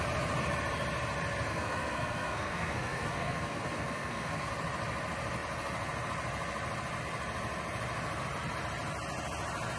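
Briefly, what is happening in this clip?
1996 Mercedes-Benz 1824 dump truck's six-cylinder diesel engine running steadily, with a higher-pitched hum over it, while the hydraulic tipper body lifts.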